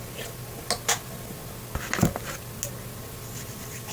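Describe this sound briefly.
A few sharp clicks from handling a plastic lotion bottle.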